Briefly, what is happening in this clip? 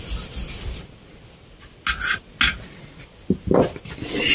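A small stone rubbed in short strokes over the face of an Okunomon Tomae Koppa natural Japanese whetstone, a faint steady scratching.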